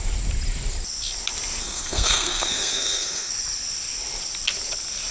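Steady high buzzing of insects such as crickets, with wind rumbling on the microphone for about the first second. Two sharp clicks come through, about one and a half seconds in and near the end, fitting the baitcasting reel being cast and re-engaged.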